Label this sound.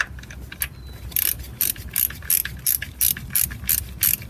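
ratchet wrench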